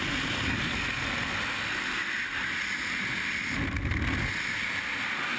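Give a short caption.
Freefall wind rushing and buffeting hard on the camera's microphone.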